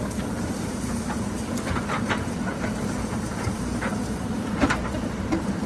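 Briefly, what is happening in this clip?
JCB backhoe loader's diesel engine running steadily under load while the backhoe digs, with scattered clanks and knocks from the bucket striking rocks and stones.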